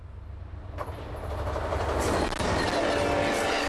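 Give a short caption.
Amtrak Southwest Chief passenger train passing close at speed. The GE P42DC diesel locomotives build up and go by.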